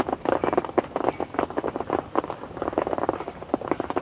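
Heavy rain pattering: many irregular drops tapping close by, with no steady rhythm.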